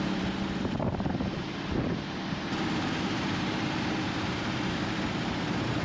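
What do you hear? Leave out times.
Ford 59AB flathead V8 running through open straight pipes, heard from inside the cab as the car pulls away. The engine note climbs in gear, drops as he shifts, climbs again.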